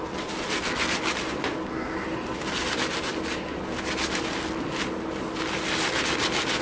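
Hands rubbing and squeezing a wet hair wig lathered with shampoo: a quick, steady run of soft, wet rubbing strokes as the shampoo is worked up into foam.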